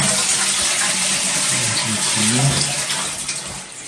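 Water running in a small tiled bathroom. It starts suddenly and fades out after about three and a half seconds.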